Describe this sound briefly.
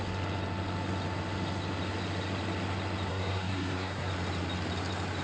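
Claas Crop Tiger 40 combine harvester running, a loud steady heavy engine drone with the dense rattle and whirr of its working machinery over it.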